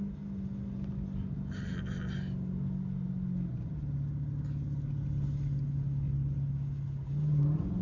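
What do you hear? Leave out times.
Dodge Challenger R/T's 5.7 Hemi V8 heard from inside the cabin while driving, its note stepping and swinging up and down with the throttle.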